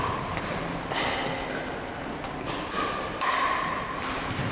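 Pickleball paddles striking a hollow plastic pickleball in a rally: a string of sharp pops roughly a second apart, echoing around a gymnasium.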